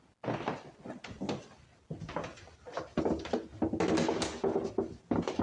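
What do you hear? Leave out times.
Footsteps on old wooden floorboards, with irregular knocks and creaks.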